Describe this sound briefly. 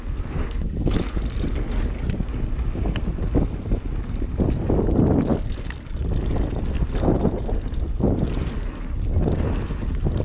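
Dartmoor Primal 29er hardtail mountain bike ridden fast down a dirt forest trail: the tyres rumble on the ground, with many sharp knocks and rattles as it runs over bumps.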